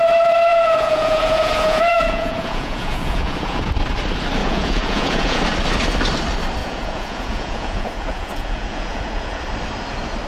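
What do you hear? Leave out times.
Steam whistle of Isle of Man Railway locomotive No. 12 Hutchinson.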